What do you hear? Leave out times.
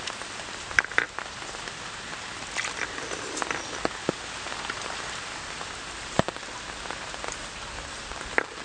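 Steady patter of water with scattered small clicks and taps.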